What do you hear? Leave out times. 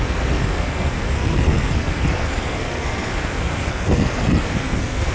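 Steady, loud rushing noise of wind over a phone's microphone and churning water from a ship's wake, with gusty low rumbles rising and falling.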